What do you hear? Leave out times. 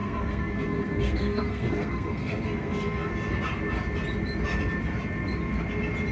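Class 334 Juniper electric multiple unit heard from inside the carriage while running: a steady rumble of wheels on rail under a steady whine from the traction equipment, with scattered faint clicks from the track.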